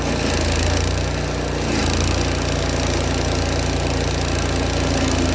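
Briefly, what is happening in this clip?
Old Vermeer stump grinder's engine running steadily.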